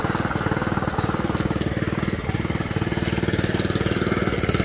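Small engine driving a water pump that is draining a pond, running steadily at constant speed with a fast, even firing rhythm.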